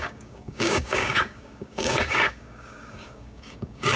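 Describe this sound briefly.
Kitchen knife cutting through a crisp apple held in the hand.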